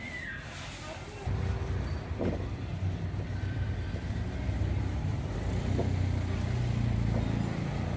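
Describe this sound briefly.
Street traffic.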